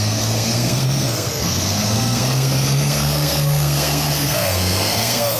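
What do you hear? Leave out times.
A race truck's diesel engine held at high revs during a burnout, its rear tyres spinning and screeching.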